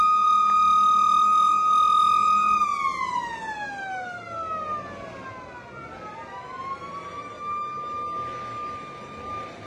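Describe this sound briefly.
Emergency-vehicle siren holding one high steady tone.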